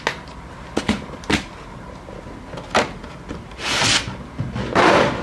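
Pokémon trading-card packaging being handled by hand, foil booster packs among it: a few light clicks and taps, then two crinkling rustles about three and a half and four and a half seconds in, the second the loudest.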